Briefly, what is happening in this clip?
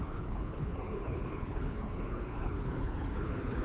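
Town street ambience: a steady mixed hum of distant traffic and passersby.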